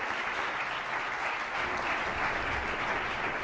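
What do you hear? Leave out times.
Audience applauding steadily: dense clapping from a full room.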